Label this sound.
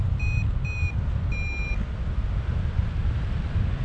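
variometer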